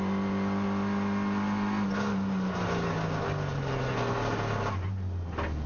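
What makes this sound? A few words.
car engine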